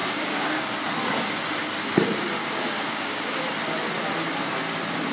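Steady room noise in a large open space, broken once about two seconds in by a single short, sharp knock.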